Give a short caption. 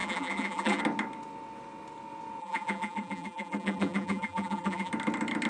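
South Bend 10K metal lathe run through a VFD.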